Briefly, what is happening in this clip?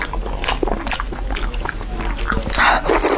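Close-up eating sounds of a piece of steamed fish with chopped chili: wet smacks and bites.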